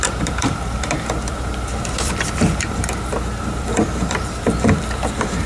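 Hand screwdriver driving a screw through the door-edge faceplate of an RV entry door lock: scattered small clicks and scrapes of metal on metal, with a few sharper ticks.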